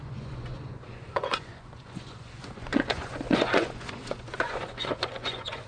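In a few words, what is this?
toy truck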